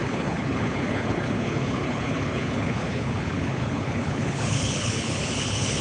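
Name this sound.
drone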